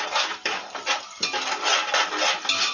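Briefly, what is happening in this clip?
A metal ladle scraping and clanking against the inside of a metal cooking pot as a frying masala is stirred, the pot ringing briefly after some strikes. A soft sizzle of frying underlies it.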